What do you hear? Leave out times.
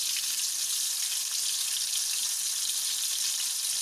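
Chopped tomatoes frying in hot oil in a pan, sizzling steadily.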